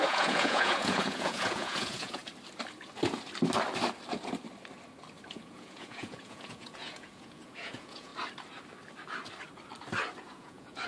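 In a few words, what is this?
dog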